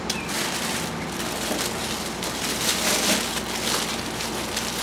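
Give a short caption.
Green tissue paper rustling and crinkling as a mailed plant is unwrapped by hand.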